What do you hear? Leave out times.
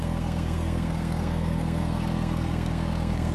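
Massey Ferguson GC1723E compact tractor's three-cylinder diesel engine running steadily.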